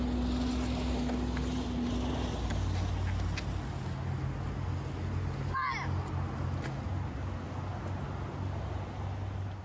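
A steady low engine hum, with one short, high-pitched shout about six seconds in.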